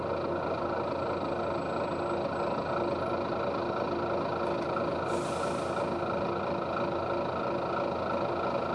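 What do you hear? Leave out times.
Volvo B9TL double-decker bus heard from inside: the diesel engine drones steadily.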